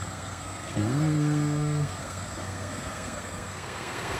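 A cow mooing once, about a second in: one call of about a second that slides up at the start and then holds. A steady rush of flowing water runs underneath and grows a little louder near the end.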